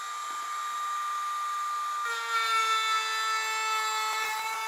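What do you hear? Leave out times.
Table-mounted router spinning up with a rising whine and settling into a steady run.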